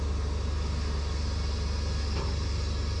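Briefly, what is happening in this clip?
Heavy diesel engine of an aircraft pushback tug running steadily, a deep low rumble with a steady hiss above it.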